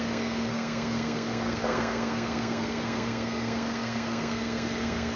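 Studer S33 CNC universal cylindrical grinder running an angular plunge grinding cycle: a steady hum under an even rushing noise.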